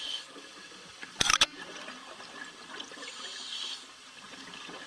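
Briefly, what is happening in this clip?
Underwater breathing of a diver on a regulator.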